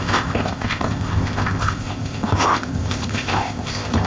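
Cardboard box and paper packaging being handled and rustled, with faint scattered clicks and crinkles over a steady low hum.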